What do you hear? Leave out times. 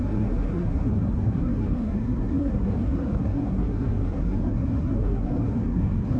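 Steady low rumble of a vehicle driving on a snow-covered highway.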